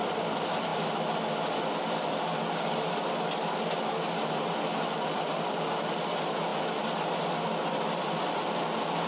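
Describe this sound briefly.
Diesel injection pump test bench running, driving an Isuzu 4JB1 injection pump under calibration: a steady mechanical hum that holds an even speed throughout.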